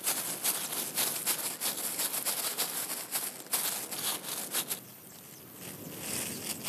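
Soft crinkling and rustling of thin plastic food-prep gloves as ground meat and eggplant slices are pressed and slid onto a kebab skewer, with a quieter pause about four and a half seconds in.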